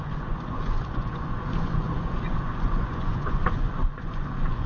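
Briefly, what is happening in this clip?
A car driving, heard from inside the cabin: a steady low rumble of engine and road noise with a constant hum and a few light clicks.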